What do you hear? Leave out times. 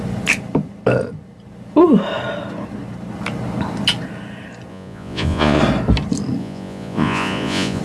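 A woman burping after gulping soda.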